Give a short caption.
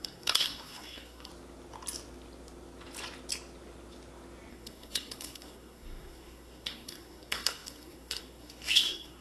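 Snow crab legs being cracked and picked apart by hand, with sharp clicks and snaps of shell scattered irregularly, mixed with wet mouth sounds of eating crab meat: chewing, smacking and sucking. A faint steady hum runs underneath.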